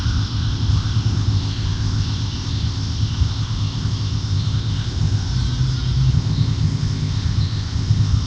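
Steady low rumble with a higher hiss above it, and faint rising-and-falling swishes every second or two.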